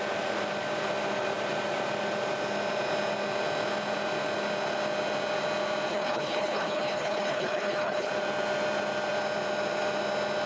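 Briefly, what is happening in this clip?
Helicopter turbine and rotor noise heard from inside the cabin: a steady, even drone with a thin high whine running over it.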